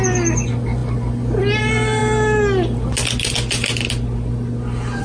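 A house cat meowing for its food: a short falling meow, then a longer one about two seconds in. Just after, a quick run of sharp clicks as a spoon knocks against the ceramic bowls of wet cat food being dished up.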